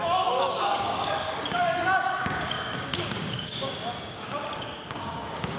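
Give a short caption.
Live basketball play in a large echoing gym: the ball bouncing on the wooden court, rubber sneakers squeaking in short chirps, and players calling out to each other throughout.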